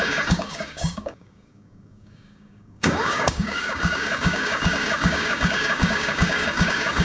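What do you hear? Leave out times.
Electric starter cranking a Farymann diesel engine over without it firing, with an even pulse as it turns, to draw fuel up through the injection pump for bleeding.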